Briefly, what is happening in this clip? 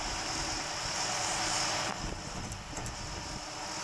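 Cotton harvesting machinery running: a steady engine drone whose level swells and dips a few times.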